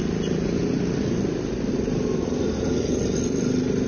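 Street traffic: a large coach's engine running as it moves slowly past, with motor scooters and cars passing close by. A steady low rumble that swells slightly near the end.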